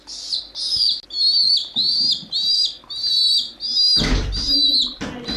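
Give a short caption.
Baby pigeon squab begging as it is hand-fed.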